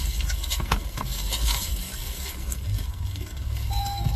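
Steady low rumble inside a car cabin, with scattered light ticks. About four seconds in a steady high-pitched tone comes on, and a sharp click follows right at the end.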